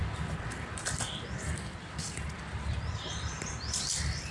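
Outdoor garden ambience: scattered short bird chirps over a low, steady rumble, with a small cluster of chirps about three and a half seconds in.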